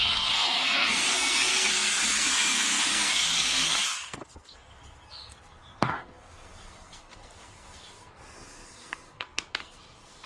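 A power tool cutting a round hole through a 1/2-inch MDF panel, loud and noisy for about five seconds before it stops suddenly. Quieter handling clicks follow, with one sharp knock about six seconds in.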